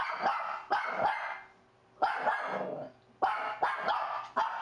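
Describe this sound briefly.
Shih Tzu barking in rapid, excited runs while playing.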